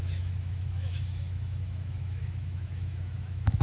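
Steady low rumble of background ambience under the match broadcast, with a couple of sharp knocks near the end.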